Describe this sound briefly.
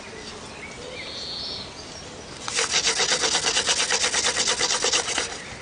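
Wooden hand-drill spindle spun back and forth between the palms in a hearth-board notch, wood rubbing hard on wood.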